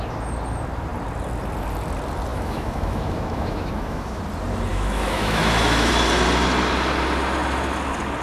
Berlin: Vermessungspunkt Friedelstraße / Maybachufer - Klangvermessung Kreuzkölln ::: 23.01.2012 ::: 11:09
23 January, ~11:00